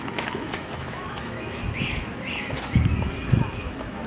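Young children's voices, two short high-pitched calls, then a couple of loud low thumps near the end.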